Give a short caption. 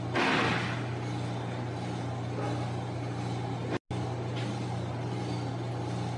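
A steady low hum.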